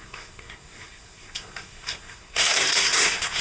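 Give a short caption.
SunChips compostable bag, made of plant-based PLA film, crinkling as it is handled.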